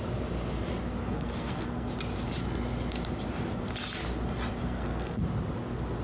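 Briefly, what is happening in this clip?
Paper and wax-paper sheets being handled and shifted on a table.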